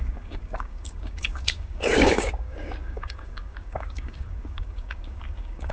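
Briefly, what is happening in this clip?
Close-miked slurping and chewing of spoonfuls of a milky jelly dessert.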